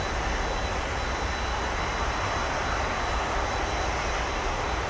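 Distant jet engine noise from a Boeing 747-8F's four GEnx engines during its landing rollout on the runway: a steady, even rumble and hiss with no change in level.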